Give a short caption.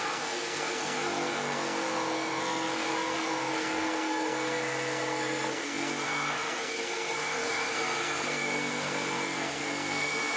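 Corded jigsaw starting up and cutting a handle opening through the top panel of a speaker box. The motor runs loud and steady, its pitch dipping and shifting a little as the blade bites into the panel.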